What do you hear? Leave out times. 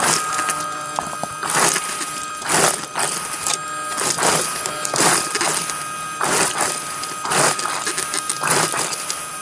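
Underwater dive scooter's motor giving a steady high whine over dense, irregular crackling and clicking.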